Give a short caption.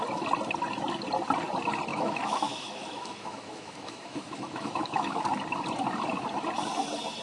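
Underwater water ambience.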